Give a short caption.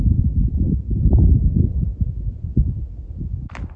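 Wind buffeting the camera microphone in uneven gusts of low rumble.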